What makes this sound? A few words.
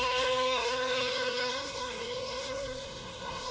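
RC airplane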